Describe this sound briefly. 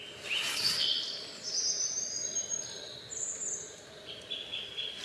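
A songbird singing a run of short, high notes that change pitch from note to note.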